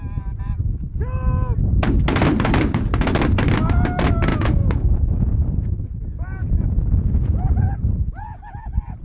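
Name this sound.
goose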